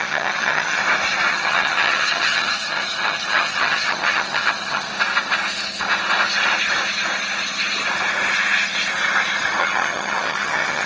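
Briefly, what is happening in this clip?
Pressure washer jet spraying water onto a greasy engine block: a steady, loud hiss of the water spray spattering off the metal.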